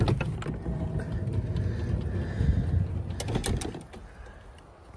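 Handling and movement noise as someone climbs out of a camper van with a phone: a heavy low rumble with a few sharp knocks and clicks, dying down about four seconds in.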